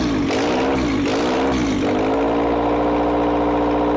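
Freshly rebuilt Honda D16Y8 single-cam VTEC four-cylinder engine on its first start, blipped at the throttle so its speed rises and falls several times in quick succession, then settling into a steady idle about two and a half seconds in.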